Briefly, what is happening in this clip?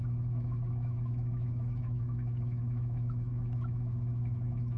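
Steady hum of an aquarium filter pump, heard underwater from inside the tank, with faint crackling of moving water over it.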